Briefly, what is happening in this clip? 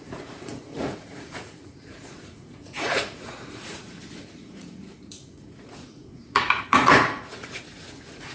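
Handling noises from a fabric tote bag being unpacked and repacked: scattered rustles of cloth and knocks of small objects.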